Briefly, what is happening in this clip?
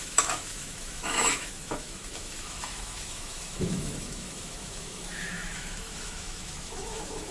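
Green chilli and ginger paste sizzling in oil in a non-stick pan, frying off its raw smell. A steel spoon now and then scrapes and clicks against the pan as the paste is stirred.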